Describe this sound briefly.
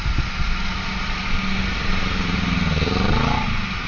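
Motorcycle engine running while riding, with road and wind noise and the engines of queued trucks alongside.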